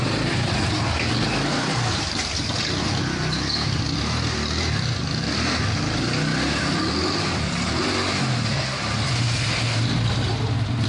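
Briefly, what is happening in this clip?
Sport quad bike's engine idling with a steady drone.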